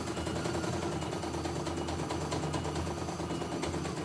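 CNY E900 computerized embroidery machine stitching, its needle running in a rapid, steady clatter over a motor hum as the hoop carriage moves the fabric.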